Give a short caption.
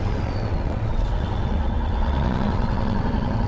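A 1971 Peterbilt 359 semi truck's diesel engine, heard from inside the cab as it pulls through the gears.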